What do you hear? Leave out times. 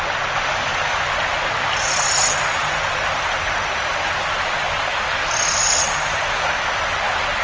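Yarra River water flowing with a steady rushing hiss.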